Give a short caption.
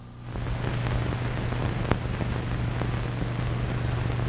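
Steady hiss and low hum of an old film soundtrack, with a few faint crackles.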